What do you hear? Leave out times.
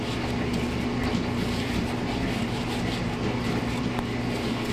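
Steady electric machine hum.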